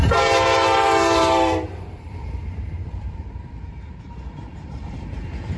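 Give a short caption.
Diesel freight train led by Norfolk Southern locomotives: heavy engine rumble.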